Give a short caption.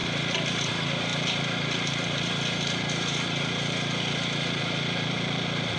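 Gravely 5640 walk-behind tractor's 12 hp Kohler single-cylinder engine running steadily under load, driving a stump-grinder wheel that chews into a tree stump, with a few brief louder knocks as the cutter teeth bite into the wood.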